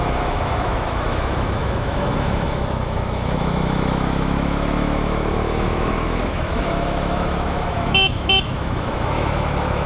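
KTM 390 Duke's single-cylinder engine running under way, its pitch rising a few seconds in, with wind rush. Two short horn toots about eight seconds in.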